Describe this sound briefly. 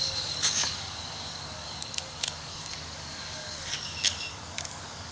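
Carving knife slicing chips off a wooden figure by hand.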